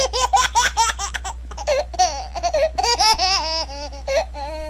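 A person laughing hard and high-pitched: quick cackles at first, then longer wavering squeals.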